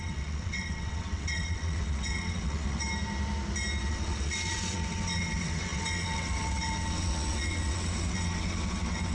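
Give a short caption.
Amtrak GE P42DC diesel locomotive pulling into a station: a low diesel rumble that grows steadily louder as it draws near, with the locomotive bell ringing in quick, even strokes. A few sharp knocks stand out along the way.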